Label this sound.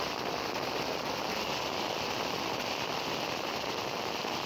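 rain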